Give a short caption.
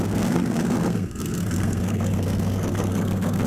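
Small-block Chevy V8 of a late model stock race car running loud and steady at idle.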